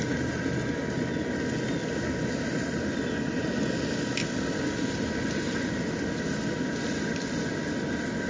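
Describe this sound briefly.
Pit Boss pellet grill running hot for searing: the steady rumble of its fire and fan, with steaks searing on the grates and a steady whine throughout.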